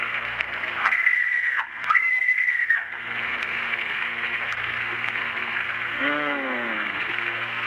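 Radio-drama murder scene: two short high-pitched screams, each rising sharply into a held note, then about three seconds later a single moan that falls in pitch. All of it sits over the steady hiss of a 1934 radio recording.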